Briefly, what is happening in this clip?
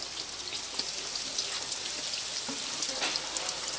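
Hot oil sizzling and crackling in a wide steel fryer as flat round dough patties deep-fry.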